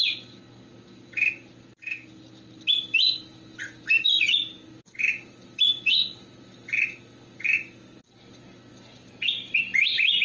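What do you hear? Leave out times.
Ruby-throated bulbul (kutilang emas) singing.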